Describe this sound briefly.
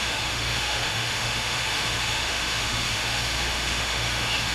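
Steady rushing roar of water pumped up the slope of a FlowRider sheet-wave surf machine, with a constant low hum underneath.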